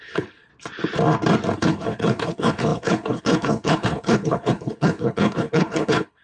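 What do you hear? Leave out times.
Small hand saw rasping back and forth through a fibreglass cockpit floor.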